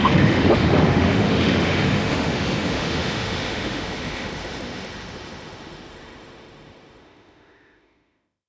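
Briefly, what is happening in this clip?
Ocean surf.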